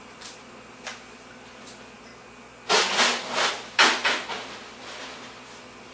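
Knocks and clatter of hard objects being handled, in two short clusters about three and four seconds in.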